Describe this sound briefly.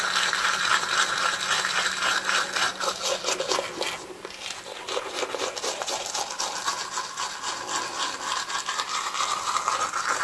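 Manual toothbrush brushing teeth: a scratchy run of quick strokes.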